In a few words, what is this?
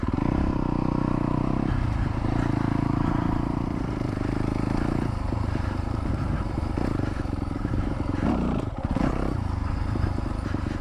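dirt bike engine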